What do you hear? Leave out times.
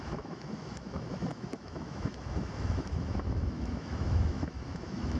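Churning seawater rushing and breaking along a ferry's hull in storm swells, with wind buffeting the microphone in gusty low rumbles.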